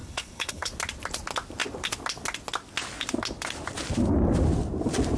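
A small group clapping by hand, irregular claps several a second, which stop about three seconds in. Near the end, a low rumbling noise.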